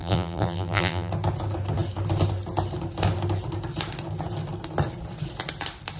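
A spatula stirring and scraping spices, dals and freshly added curry leaves as they are sautéed in a pan for a masala. There are frequent irregular clicks and crackles with light sizzling, over a low steady hum.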